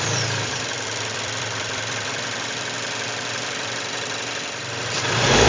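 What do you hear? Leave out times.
2014 Mazda3 i's 2.0-litre Skyactiv four-cylinder engine idling and being free-revved.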